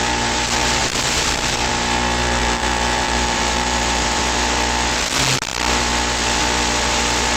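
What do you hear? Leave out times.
Steady drone of the Skyhunter Nano's brushless electric motor and 7x4 propeller at low throttle, with wind hiss, heard through the plane's onboard camera audio.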